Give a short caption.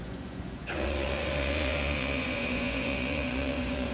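Bridge-type CNC milling machine's AC90 right-angle head milling a metal frame under coolant, with a steady machine rumble.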